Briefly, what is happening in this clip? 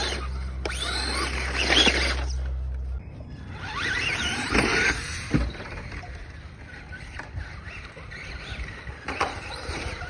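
Radio-controlled monster truck driving on dirt and mud.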